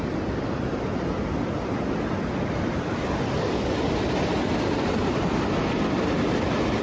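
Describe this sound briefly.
Steady, loud rush of falling water from the cascades of Tahquamenon Falls' lower falls. Its level and tone jump abruptly several times.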